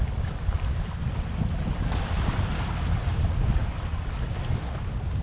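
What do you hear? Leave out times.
Wind buffeting the microphone as a steady low rumble, over the hiss of sea water washing against a rock breakwater, which swells now and then.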